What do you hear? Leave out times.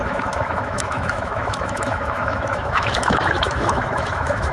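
Split bamboo strips clicking and rustling as they are handled and woven into a fish trap.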